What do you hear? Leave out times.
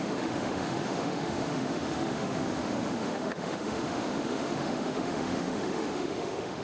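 Rainwater rushing and churning through a concrete channel, pouring around concrete blocks; the channel is running full after a downpour.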